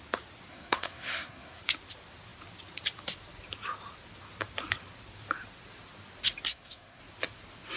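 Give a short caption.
Scattered sharp clicks and taps of hands striking and brushing against each other while signing, over near silence.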